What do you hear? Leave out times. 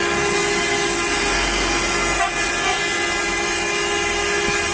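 Several coach horns held down together in a long, steady blare as a line of coaches drives slowly past, over the low rumble of their engines.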